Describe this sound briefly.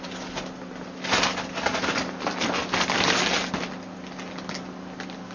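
A few light clicks.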